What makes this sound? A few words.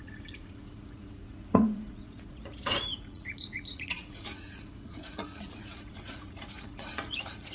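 whisk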